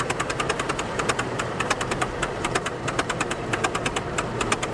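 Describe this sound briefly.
Rock Island Plow Co. Heider friction-drive tractor's engine running while pulling a plough, with a fast train of knocks; the engine is not running too well.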